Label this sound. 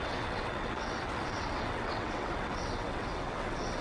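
chirping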